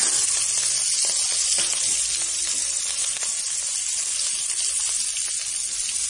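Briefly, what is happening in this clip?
Chopped onions and curry leaves sizzling in hot oil in a kadai, a steady frying hiss.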